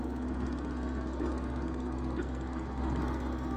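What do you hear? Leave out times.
Diesel engine of a Caterpillar E120B hydraulic excavator running steadily as it digs and swings soil.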